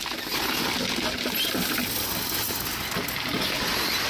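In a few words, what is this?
grain pouring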